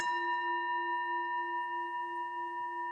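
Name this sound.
singing bowl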